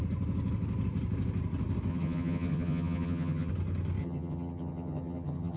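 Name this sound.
motorcycle engine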